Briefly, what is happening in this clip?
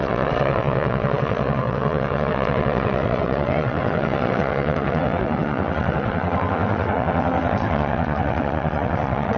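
A CH-47J Chinook helicopter flying overhead: its tandem rotors beat steadily over the sound of its turbine engines while it carries and releases a slung water bucket.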